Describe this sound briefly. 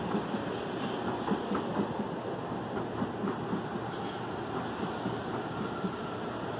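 CPTM electric commuter train rolling past at the platform: a steady rumble with its wheels clacking over the rail joints in an irregular run of clicks.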